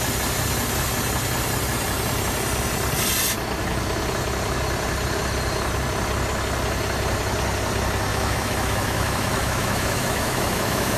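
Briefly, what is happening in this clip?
Scania military hooklift truck's diesel engine running steadily while it drives the hydraulics that swing the hook arm up.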